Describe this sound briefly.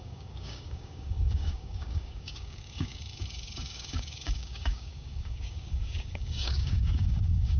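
Scattered scrapes, knocks and footsteps as a covered in-ground barbacoa pit is being uncovered.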